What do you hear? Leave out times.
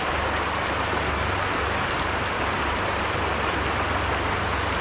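River water flowing: a steady, even rush with a low rumble underneath.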